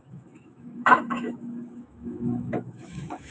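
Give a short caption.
Egg and sliced bitter gourd sizzling in a frying pan, with a wooden spatula scraping and knocking against the pan in quick strokes.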